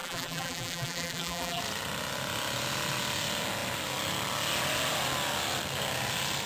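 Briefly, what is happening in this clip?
Many demolition derby car engines running and revving together as the cars drive about the arena: a loud, steady din of engines.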